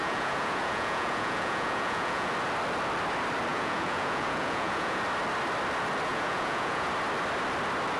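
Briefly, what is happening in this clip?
Loud, steady rush of motor, propeller and airflow noise from a Ripslinger RC plane in flight, recorded by a camera riding on the plane, with a faint high whine on top.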